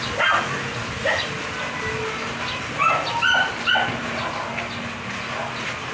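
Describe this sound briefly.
A dog barking in two short runs of three barks each.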